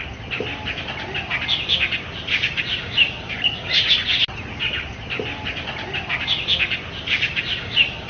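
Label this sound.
birds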